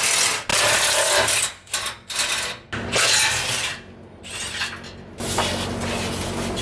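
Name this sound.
power tool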